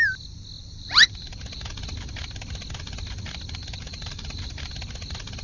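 A wavering whistle falling in pitch fades out, then a short rising swoosh sounds about half a second in. After that, steady high cricket chirping.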